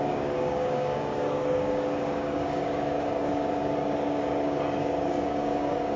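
Steady hum of running machinery: several held tones over even background noise, unchanging in level.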